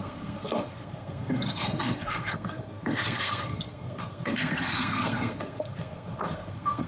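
Wooden spatula stirring chicken curry in a wok, scraping along the pan, with three sharp knocks against its side.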